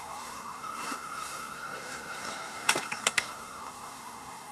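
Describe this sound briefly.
A siren wailing.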